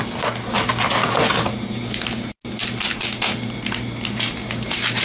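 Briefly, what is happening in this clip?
Close-up rustling and crinkling of plastic being handled, with many sharp clicks and taps, over a faint steady hum.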